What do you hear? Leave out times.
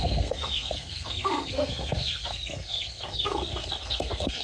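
A flock of chickens: a continuous chorus of high, short, falling peeps from young chicks, with occasional lower hen clucks.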